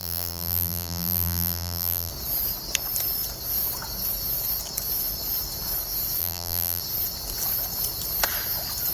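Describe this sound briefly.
Night insects chirping in a steady, rapid, high-pitched pulsing chorus, over the occasional sharp crackle and pop of a wood bonfire burning.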